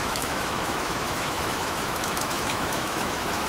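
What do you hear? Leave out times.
Steady rain falling, an even hiss scattered with sharp ticks of single drops striking.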